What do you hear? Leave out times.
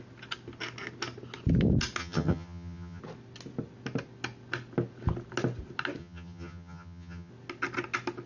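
Small 3D-printed plastic parts being hand-assembled: irregular light clicks and taps as the idler tensioners are slotted into the frame and a hex driver works a bolt through the idler wheel.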